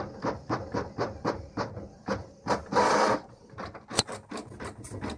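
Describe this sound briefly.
Canon PIXMA MX725 inkjet printer printing a page.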